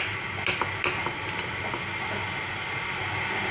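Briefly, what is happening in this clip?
A metal fork clicking against a ceramic plate while cutting a pancake.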